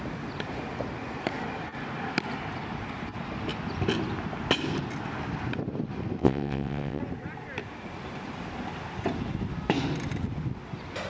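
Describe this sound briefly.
Stunt scooter wheels rolling over concrete and a steel quarter-pipe ramp, with sharp clacks scattered throughout as the scooter lands and hits the ground.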